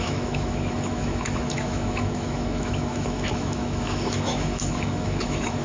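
A person chewing a mouthful of ciabatta sandwich with egg and crispy lamb streaks: faint mouth sounds and small clicks, with one sharper click about five seconds in, over a low steady hum.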